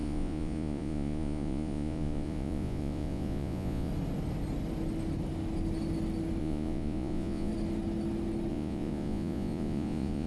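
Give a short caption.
Alexander Dennis Enviro 200 MMC single-deck bus heard from inside the passenger cabin while under way: a steady engine and drivetrain rumble with road noise. Over it runs a constant whine that climbs slightly in pitch as the bus gathers speed.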